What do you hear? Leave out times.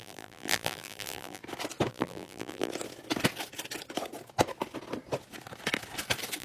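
Cardboard and foam packaging being handled and torn open: dense, scratchy rustling and crinkling.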